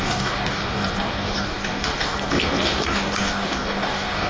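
Typing on a computer keyboard: irregular light key clicks over a faint steady low hum.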